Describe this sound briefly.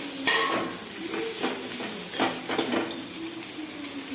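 Irregular knocks and scrapes of a plate and a wooden spatula against a metal kadai as steamed rice noodles are tossed into a tempering.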